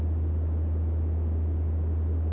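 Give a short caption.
Electromagnetic-field amplifier sonifying a khipu antenna of copper thread and alpaca wool.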